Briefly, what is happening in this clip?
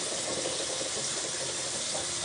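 Sink tap running in a steady stream into the basin.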